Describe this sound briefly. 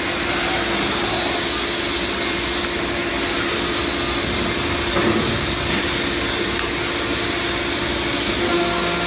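CNC aluminium profile bending machine running as its rollers feed and curve a flat aluminium strip.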